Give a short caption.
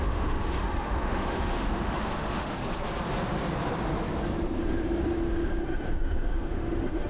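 Jet airliner engines at taxi thrust.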